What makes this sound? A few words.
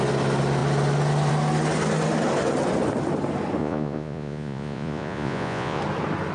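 truck engine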